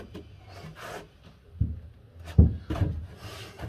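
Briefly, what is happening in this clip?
Hands laying a thin cork sheet onto a wooden baseboard frame.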